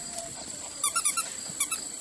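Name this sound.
puppy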